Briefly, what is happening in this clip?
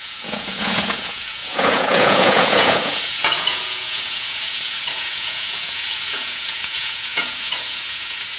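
Chopped onion sizzling as it sautés in a hot stainless steel pot, stirred with a spatula.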